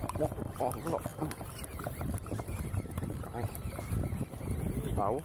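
Voices talking over a steady rumble of wind on the microphone, aboard a small boat at sea.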